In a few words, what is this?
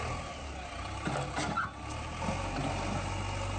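backhoe loader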